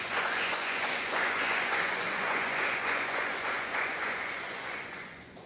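Theatre audience applauding: dense clapping that breaks out all at once, holds steady, and dies away over the last second or so.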